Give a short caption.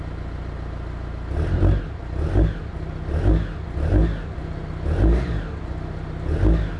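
Volkswagen Mk6 Golf 2.0 TDI diesel engine idling through a resonator-deleted stock Mk6 GTI exhaust.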